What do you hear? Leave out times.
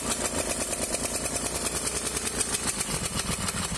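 Romet Komar 232 moped's 50 cc two-stroke engine being started after years of standing.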